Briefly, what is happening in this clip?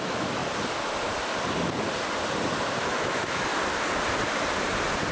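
Sea surf washing onto a rocky shore, mixed with wind buffeting the microphone: a steady rushing noise that shifts abruptly a few times.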